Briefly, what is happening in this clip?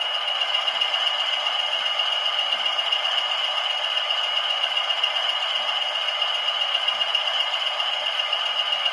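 DCC sound decoder in a Bachmann OO gauge Class 20 model locomotive playing its diesel engine sound through the small onboard speaker, imitating the Class 20's English Electric diesel.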